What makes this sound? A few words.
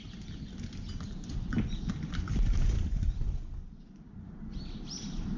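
birds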